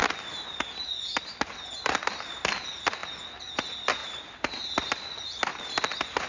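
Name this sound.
firecrackers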